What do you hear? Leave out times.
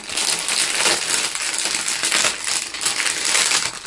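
Plastic packaging crinkling as hands unroll and handle a strip of small resealable bags of diamond-painting drills in a clear plastic bag: continuous irregular crinkling and rustling.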